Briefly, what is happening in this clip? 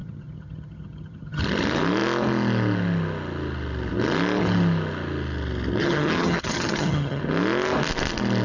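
2020 Lamborghini Urus twin-turbo V8 with a Capristo cat-back exhaust, 200-cell cats and a Stage 1 remap.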